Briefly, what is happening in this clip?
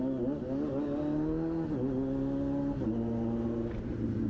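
Kawasaki Z900's 948 cc inline-four engine under way, its note rising in pitch.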